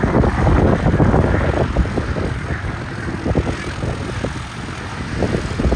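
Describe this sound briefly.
Piston-engined propeller aircraft flying past.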